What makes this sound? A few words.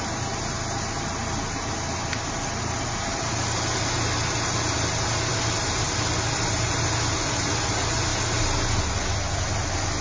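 truck engine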